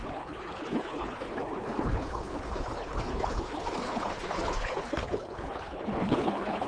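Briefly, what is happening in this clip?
Steady rushing of a flowing brook.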